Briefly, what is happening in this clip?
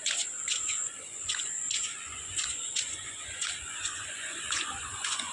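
Footsteps walking on a wet dirt path: sharp slapping steps at an uneven walking pace, about ten in all, over a steady high hiss.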